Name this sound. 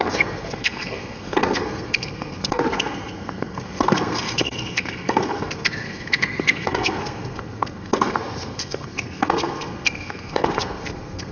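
tennis ball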